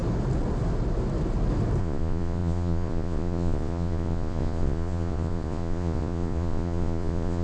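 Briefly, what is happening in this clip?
Steady road and wind noise heard inside a car's cabin while cruising at motorway speed, with a low tyre rumble the loudest part.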